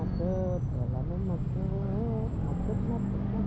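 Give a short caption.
Steady low rumble of wind and street traffic, heard from a moving electric scooter.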